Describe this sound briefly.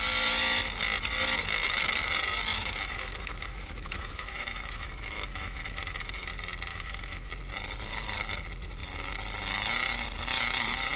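Turbocharged flat-four engine of a Subaru WRX rallycross car, tuned with a Carberry anti-lag ROM, running hard on dirt and revving up and down, very loud in some stretches and quieter in others as the driver accelerates and lifts. Heard close to the rear of the car.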